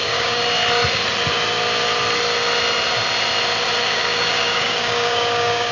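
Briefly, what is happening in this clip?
Radio-controlled model helicopter in flight: a steady, high whine from its motor and spinning rotor blades over a rushing noise, the pitch drifting slightly up and down.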